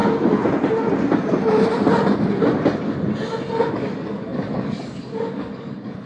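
Freight train cars rolling past on the rails with a clickety-clack and brief squealing tones from the wheels, the sound fading as the end of the train moves away.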